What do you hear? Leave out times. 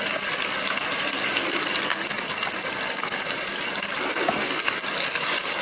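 Sugar syrup boiling hard in a saucepan, a steady bubbling hiss dotted with fine crackles, as it nears its target of about 122 °C for marshmallow.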